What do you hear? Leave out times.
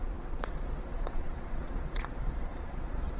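Close-miked chewing of pizza in the mouth, with scattered, irregular sharp clicks.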